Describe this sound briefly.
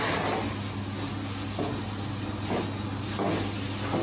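Long-handled scraper scraping and knocking on a concrete barn floor as dung is pushed along.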